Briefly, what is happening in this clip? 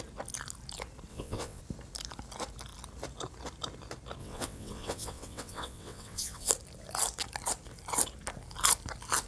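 Close-miked mouth chewing and crunching on papaya salad and crisp raw vegetables.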